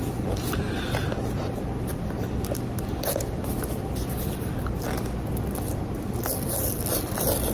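The paper tear-strip seal being pulled off an iPhone box, a rasping tear lasting a second or two near the end. About a third of the way in there is a single sharp click, and a low steady hum runs underneath.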